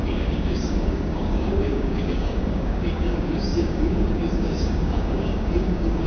Brussels, Métro Louise and further.